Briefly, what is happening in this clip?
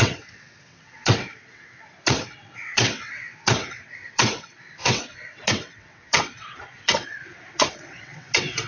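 Heavy butcher's cleaver chopping into a skinned buffalo head.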